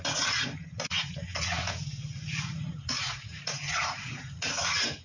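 A metal spatula scraping and clacking against a kadhai as thick minced meat and liver with peas is stirred on high heat, in irregular strokes about every half second to a second. The food sizzles lightly and a steady low hum runs underneath.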